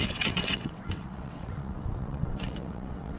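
Low, steady rumble of wind on the microphone, with a quick run of sharp clicks and rattles about half a second to half a second in and a few more near the end.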